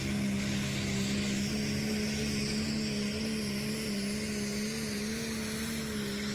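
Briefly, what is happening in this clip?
Turbocharged diesel pickup engine held at high revs under heavy load while pulling a sled, its pitch steady with a slight waver.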